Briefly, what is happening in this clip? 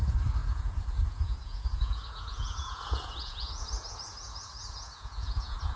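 Tree pipit singing: a quick run of high trilled notes.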